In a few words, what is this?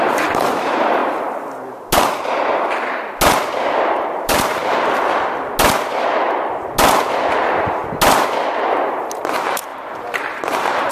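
pistol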